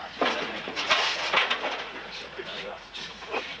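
Several sharp hits and thuds from a rough scuffle between two wrestlers, one of whom is being struck with a hand-held object, with shouting voices around them.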